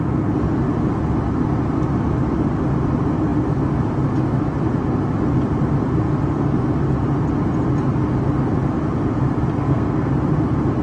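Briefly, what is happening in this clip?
Boeing 757-300 cabin noise in flight from a seat over the wing: the turbofan engines and airflow make a steady low drone that does not change.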